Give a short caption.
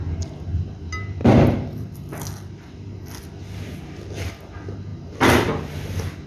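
Close-up eating sounds of raw shredded cabbage and carrot salad: soft chewing and small clicks.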